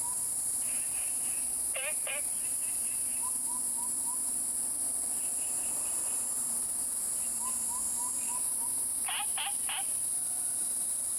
青蛙ㄚ 婆的家, Taomi Ln., Puli Township - In the morning
Insects sounds, Frogs chirping, Bird calls, Chicken sounds, Cicadas called
Zoom H2n MS + XY
Puli Township, 桃米巷11-3號